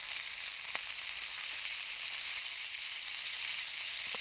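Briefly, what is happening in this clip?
Wolffish steak and garlic cloves sizzling in oil in a pan over a campfire: a steady frying hiss with a few faint pops.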